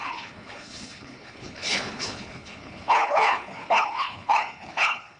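Dog barking: one bark about one and a half seconds in, then a steady run of barks at about two a second from a little past the middle.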